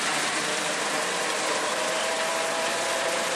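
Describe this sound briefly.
Massey Ferguson 275 tractor's four-cylinder diesel engine running steadily under way, heard from the driver's seat, with mechanical rattling from the machine.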